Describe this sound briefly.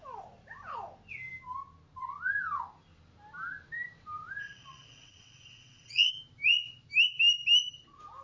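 Common hill myna whistling and chattering: a varied string of rising and falling whistles, chirps and squawks.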